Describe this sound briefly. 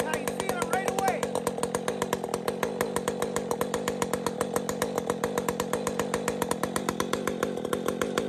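Husqvarna 562 two-stroke chainsaw running steadily out of the cut with an even, rapid pulse.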